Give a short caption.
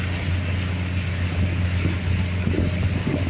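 A boat's engine running with a steady low drone, under wind on the microphone and water rushing past the hull.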